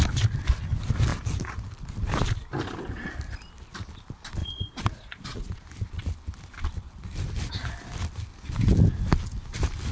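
Handling noise of a phone carried while walking: irregular knocks and clicks over a low rumble, loudest at the start and again about a second before the end.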